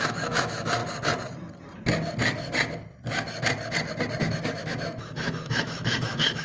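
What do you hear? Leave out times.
Jeweler's saw cutting through thin metal sheet in quick back-and-forth strokes, piercing out the background of an engraved pendant design. The sawing stops briefly several times.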